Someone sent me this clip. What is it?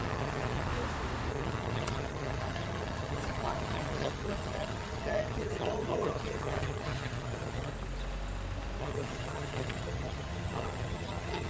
Soundscapes > Urban
City sounds of Tolmin (Slovenia) Sunday 8am by Church bell
It was recorded by IPhone 15 in city Tolmin (Slovenia), on sunday morning at 8am in midsummer.
Bell, church, City, morning, People, Slovenia, Street, talks, Tolmin